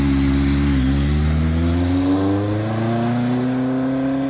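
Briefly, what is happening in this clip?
A 1975 Kawasaki Z1 900's air-cooled inline-four engine on a ride. It revs with its pitch falling and rising.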